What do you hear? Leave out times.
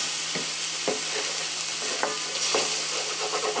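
Chopped mushrooms, ham and vegetables sizzling in an electric fry pan while a wooden spatula stirs and scrapes them. There is a steady sizzle.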